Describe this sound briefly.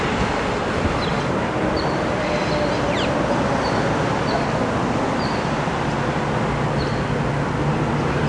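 Queensland Rail electric multiple-unit train running steadily as it pulls away from the station. Repeated short, high bird chirps sound over it.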